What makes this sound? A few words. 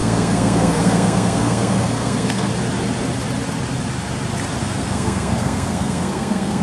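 vehicle engine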